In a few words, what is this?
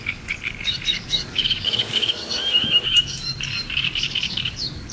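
knife sharpening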